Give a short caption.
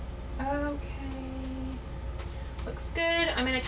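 Light paper handling, a sheet being laid and smoothed over iron-on on a heat press platen, over a steady low hum.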